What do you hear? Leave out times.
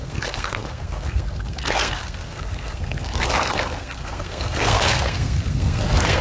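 Water splashing and dripping at the side of a small wooden fishing canoe as fishermen work with their hands in the water.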